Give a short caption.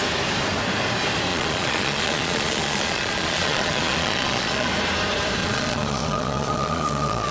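Double-stack intermodal freight train passing close by, its steel wheels running over the rails in a loud, steady rush with squeals.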